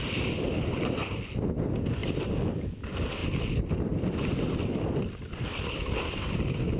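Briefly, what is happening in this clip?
Wind buffeting a helmet camera's microphone as a telemark skier descends, with skis scraping and hissing over packed snow.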